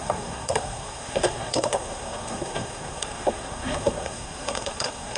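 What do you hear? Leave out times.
Sharp, irregular metal clicks and clinks of a small wrench tightening the nut on a car battery's terminal clamp, reconnecting the battery.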